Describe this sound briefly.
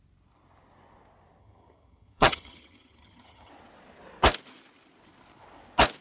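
Four rifle shots from an Aero Precision AR-15 in 5.56.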